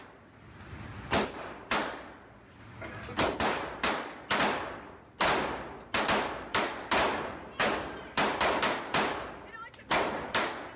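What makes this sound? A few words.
handgun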